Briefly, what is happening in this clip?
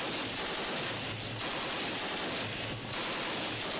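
M240B 7.62 mm machine guns firing in rapid bursts, one after another with hardly a pause.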